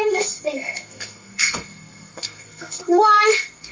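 A child's voice in two short drawn-out calls, one at the start and a louder one about three seconds in, with a single sharp click in between.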